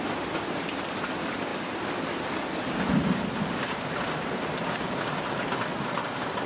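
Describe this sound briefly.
Heavy rain pouring down steadily in a thunderstorm, a dense, even hiss of drops on leaves, roof and paving.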